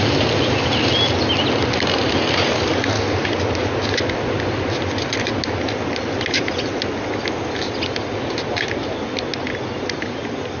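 A bicycle rolling past, with scattered sharp clicks and rattles over a steady outdoor rumble that slowly fades.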